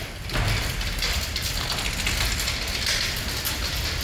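Folded metal rollaway bed being wheeled across a stage floor, its frame and casters rattling and clicking, with a sharper knock about three seconds in.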